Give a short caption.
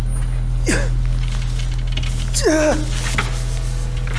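A man gasping and panting for breath in short, voiced gasps that fall in pitch, over a loud, throbbing low drone.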